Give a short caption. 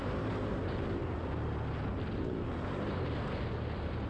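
4x4 ATV engine running hard while being raced over a dirt track. Its pitch rises and falls continuously as the throttle is worked.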